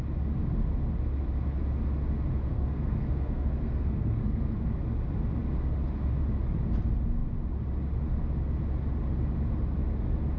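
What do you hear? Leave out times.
A car driving along a road, with a steady low rumble of tyres and engine.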